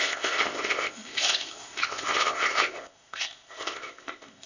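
Dry fried spices and dried red chillies tipped into a stainless-steel mixer-grinder jar, rattling and clinking against the steel in a run of bursts, then only a few light clicks over the last two seconds.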